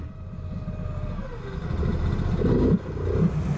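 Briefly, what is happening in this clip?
Polaris Sportsman Highlifter 850 ATV's twin-cylinder engine running at high revs with the tires spinning in deep mud and water, stuck and trying to dig out.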